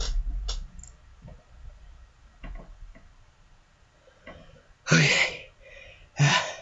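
Rustling and a few small clicks, then two harsh breaths or coughs from a person, about a second and a half apart.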